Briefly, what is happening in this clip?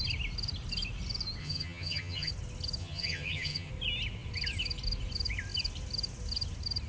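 Outdoor nature ambience: insects chirping in a steady, even pulse, with many short bird chirps and calls over it and a low rumble underneath.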